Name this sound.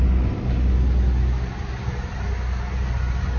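diesel locomotive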